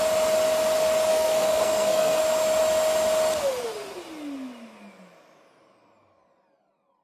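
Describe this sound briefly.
Ferrex F-WDV30P 1200 W wet-and-dry vacuum cleaner running, its hose nozzle sucking up water from a stainless steel sink, with a steady motor whine over a rushing noise.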